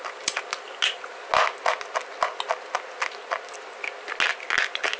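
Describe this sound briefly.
A person biting and chewing dry clay bars close to the microphone.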